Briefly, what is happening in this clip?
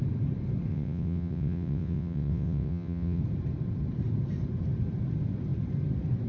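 Airbus A330-300 cabin noise on approach: the engines and airflow make a steady low rumble heard from inside the passenger cabin, with a faint thin whine above it.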